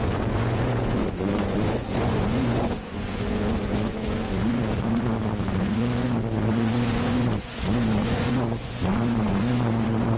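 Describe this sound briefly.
3DR Solo quadcopter's motors and propellers humming steadily, picked up by the camera on the drone, with wind buffeting the microphone.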